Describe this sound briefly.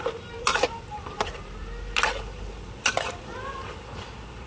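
Metal spatula stirring food in a steel wok, scraping and clanking against the pan in about nine sharp, irregular knocks.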